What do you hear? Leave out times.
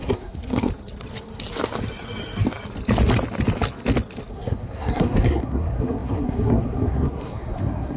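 Electric bike rolling over rough off-road ground: a steady low rumble from the tyres and riding.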